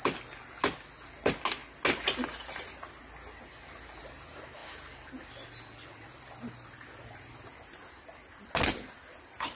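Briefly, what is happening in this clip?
Steady high-pitched insect drone, with scattered sharp clicks and snaps from a knife cutting fruit stems and from branches being handled.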